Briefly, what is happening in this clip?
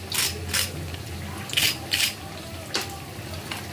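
A fork breaking into a crisp deep-fried sabudana vada (sago patty), giving a series of irregular sharp crunches and crackles that show how crispy and crunchy its crust is.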